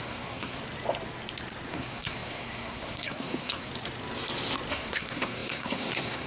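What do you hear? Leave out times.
Close mouth sounds of a person chewing meatballs: soft wet chewing with small clicks throughout, and a few louder smacks.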